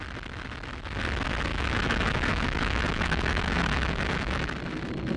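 Falcon 9 rocket's nine Merlin first-stage engines heard during ascent just after liftoff: a steady, crackling rush of noise that grows louder about half a second in.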